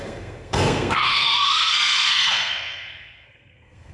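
Karate kiai during the Gankaku kata: a sharp snap about three-quarters of a second in, then a loud shout held for over a second and trailing off.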